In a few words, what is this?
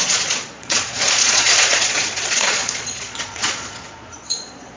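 plastic packet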